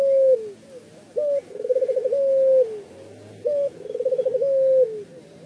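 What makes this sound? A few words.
dove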